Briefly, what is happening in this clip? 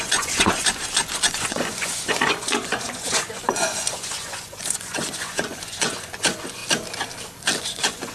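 Cleaver chopping green herbs on a round wooden chopping block.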